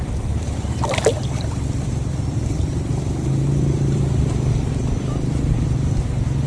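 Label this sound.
motor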